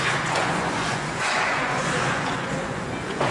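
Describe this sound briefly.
Ice hockey play in an indoor rink: skates scraping on the ice and sticks working the puck.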